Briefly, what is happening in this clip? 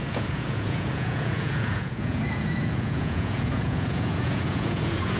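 Steady street traffic noise: a continuous rumble of passing road vehicles.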